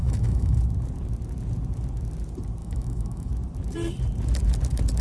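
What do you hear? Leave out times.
Steady low engine and road rumble heard inside a pickup truck's cabin while driving.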